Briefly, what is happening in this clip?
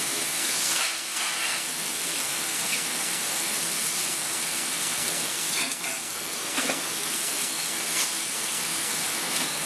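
MIG welding arc on 16-gauge steel tubing, a continuous frying hiss in long runs with a few brief breaks, over a steady low hum.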